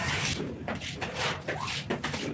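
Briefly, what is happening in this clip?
Footsteps and plastic buckets being handled and carried: a string of irregular light knocks and clatters.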